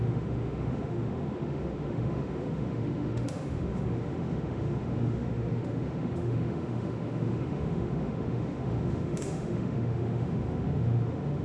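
A steady low machine hum, like a fan or air conditioner running, with two brief sharp clicks, one about three seconds in and one about nine seconds in.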